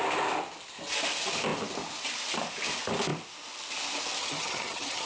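Scrunchions, diced fat pork, sizzling in a frying pan: a steady hiss, with a louder burst of handling noise at the start and a few short knocks.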